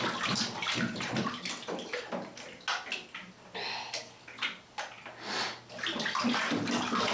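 Bathwater splashing and sloshing in a bathtub, stirred by a small child's hands and legs, in irregular splashes that grow louder again near the end.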